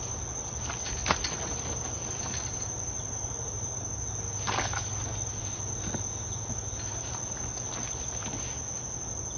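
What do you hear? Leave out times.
Insects chirring steadily in one continuous high-pitched drone.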